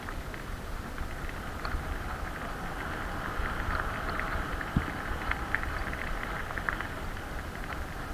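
Bicycle rolling along a dirt forest track: steady tyre noise with many small ticks and crunches, over a constant low rumble.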